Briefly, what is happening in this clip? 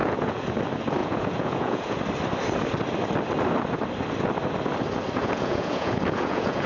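Running noise of a moving passenger train, heard from a window of a stainless-steel Budd-Mafersa car.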